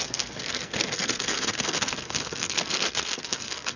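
Close rustling and crackling handling noise, a dense run of small clicks starting about a second in and easing off near the end.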